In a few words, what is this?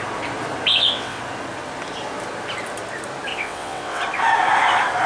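bulbul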